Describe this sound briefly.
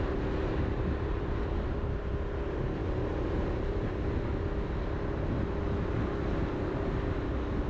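Car on the move: a steady engine drone over low road rumble, shifting slightly in pitch.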